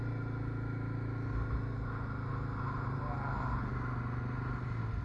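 Can-Am Outlander Max ATV engine running at a steady pace while driving across dune sand. Its even hum changes about five seconds in.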